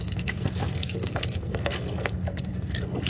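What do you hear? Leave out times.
Close-miked eating sounds: wet slurping and chewing of sauce-coated noodles with melted cheese, a dense run of small sticky smacks and clicks, over a steady low hum.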